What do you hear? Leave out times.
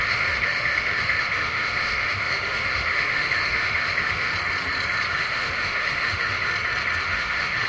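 Model train wagons rolling past close by, their wheels running on the rails in a steady, even clatter.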